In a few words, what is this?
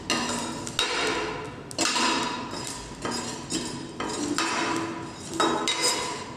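stirring spoon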